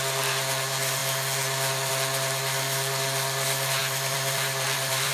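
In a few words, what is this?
orbital sander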